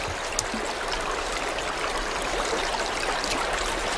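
Steady hiss of flowing stream water, with a few faint clicks.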